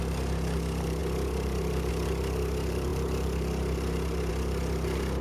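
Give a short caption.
Small motorboat's engine running steadily under way, holding one even pitch throughout.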